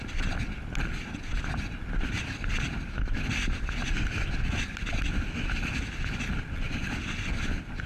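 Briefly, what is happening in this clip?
Wind and handling noise from a camera carried along a woodland trail: a steady rumble and hiss with many small irregular knocks and rustles.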